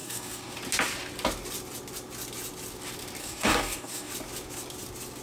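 Metal rotisserie spit and forks clinking against a metal sheet pan as the skewered roast is turned: three sharp clinks, two close together about half a second in and a louder one past halfway.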